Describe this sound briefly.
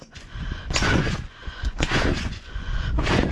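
Trampoline bounces with a trick scooter.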